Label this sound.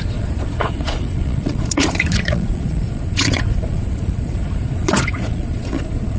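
water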